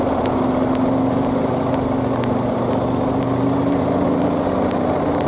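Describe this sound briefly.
Motorcycle engine running steadily under way, its pitch drifting a little, over wind and road noise.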